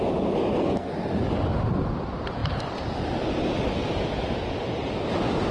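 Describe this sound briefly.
Ocean surf washing up over a sandy beach at the water's edge: a steady rush of foaming water, with wind buffeting the microphone.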